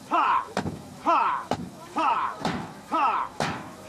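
A wok of fried rice tossed about once a second, each toss ending in a sharp metal clank, four times in all. Between the clanks comes a short rhythmic shout, five in all.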